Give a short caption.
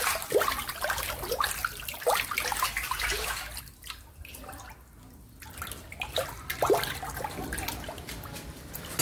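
Catfish thrashing and splashing at the surface of a cement tank.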